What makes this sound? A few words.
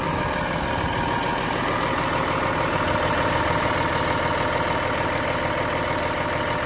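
diesel engine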